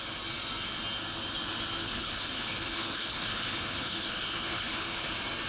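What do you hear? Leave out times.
Steady hiss and hum of machinery in a steel fabrication workshop, with a few sharp knocks.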